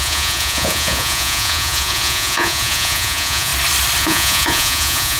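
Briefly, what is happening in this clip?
Whole shrimp sizzling in butter in a frying pan, with a steady hiss of frying. A metal spoon knocks and scrapes against the pan as the shrimp are flipped and stirred.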